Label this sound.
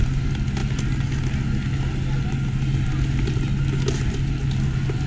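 voices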